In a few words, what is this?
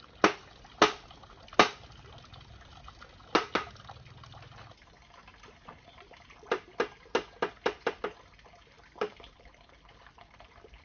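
hammering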